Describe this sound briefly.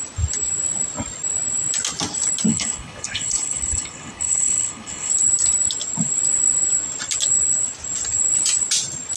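Scattered sharp clicks and a few light knocks from fishing rods and tackle being handled in a wooden boat.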